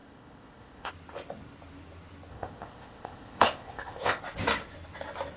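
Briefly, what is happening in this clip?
Hands working on an extension cord with a small metal tool.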